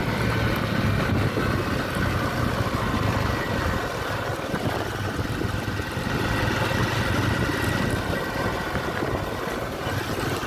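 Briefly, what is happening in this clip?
Motorcycle engine running steadily as the bike is ridden.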